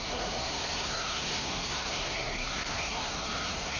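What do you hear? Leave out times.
Steady outdoor background noise.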